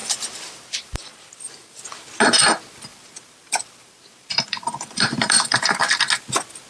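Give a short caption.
Cast-iron lathe parts being handled and fitted together by hand: bursts of metal scraping and rubbing as pieces slide against each other, with several short, sharp knocks of iron parts being set down or bumped.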